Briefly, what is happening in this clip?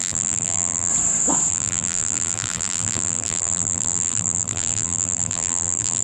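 Crickets trilling in a steady, high, unbroken chorus, with scattered light rustles and clicks of milkweed leaves being handled.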